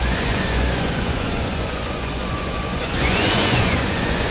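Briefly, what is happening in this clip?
Toy RC truck's small electric motor whining as it drives.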